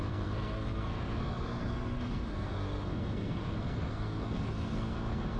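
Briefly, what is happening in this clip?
Honda XR190's single-cylinder four-stroke engine running steadily as the motorcycle is ridden.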